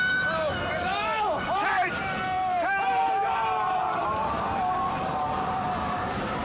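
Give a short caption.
People screaming and wailing in terror.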